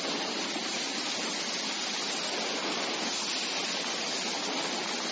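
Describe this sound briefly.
Steady, even hiss of a carton packing line running, its chain conveyors carrying cartons along.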